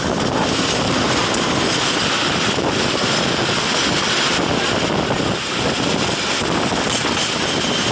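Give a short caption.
Passenger train running past close by, wheels clattering and knocking over the rail joints.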